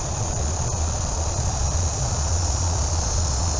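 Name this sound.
insects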